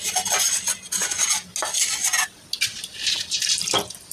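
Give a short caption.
Steel spoon scraping and clinking against a steel bowl and pan, faint, as sticky jaggery is scraped out into water.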